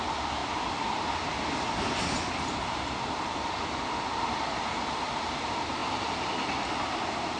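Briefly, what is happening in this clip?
Container freight train hauled by an EF66 electric locomotive passing at speed.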